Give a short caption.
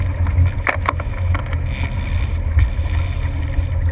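Motorboat engine running steadily, a low rumble.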